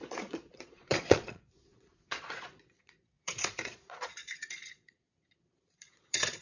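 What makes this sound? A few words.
toy cars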